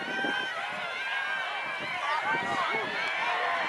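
Crowd of football spectators yelling and cheering during a play, many voices at once, growing louder toward the end.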